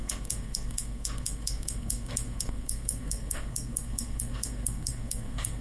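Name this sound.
keyboard switch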